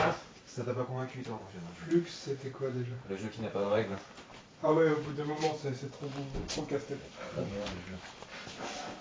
Sens, France - My brother home
We are in my brother home, a charming apartment in a longhouse. On this evening, some friends went, they are discussing about Role-Playing ; my brother lend some games. I think it's a representative sound of this place.
28 July